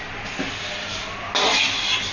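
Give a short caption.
A metal spoon scraping freshly roasted sesame seeds out of a hot pan, the seeds rustling and hissing against the metal in several sudden strokes.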